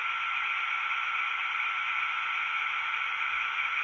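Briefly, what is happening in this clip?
Model HST power car's DCC sound decoder playing a Paxman VP185 diesel engine running, through the standard small speaker: fairly quiet and flat, with almost no bass.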